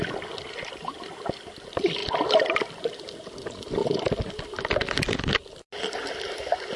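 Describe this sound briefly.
Water heard underwater through an action camera's waterproof housing.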